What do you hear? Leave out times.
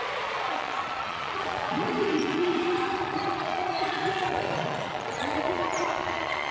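Basketball game in a gymnasium: a ball being dribbled on the court, with indistinct voices of players and spectators echoing in the hall.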